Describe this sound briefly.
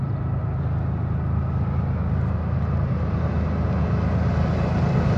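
BNSF freight train at speed.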